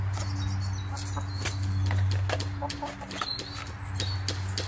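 Chickens clucking, with scattered light clicks over a low steady hum.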